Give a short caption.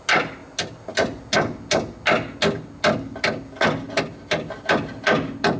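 Hammer tapping a part into place on a truck's front brake assembly.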